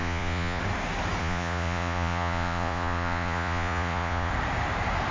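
Steady road traffic noise: an even hiss of passing cars with a low rumble underneath.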